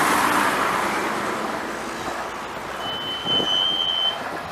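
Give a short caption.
A procession of vintage London Transport RT double-deck and RF single-deck buses driving past one after another, each diesel engine swelling up and fading away as it passes.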